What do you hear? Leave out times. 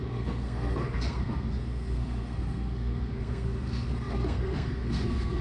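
Inside a moving commuter train car: a steady low rumble from the wheels on the rails.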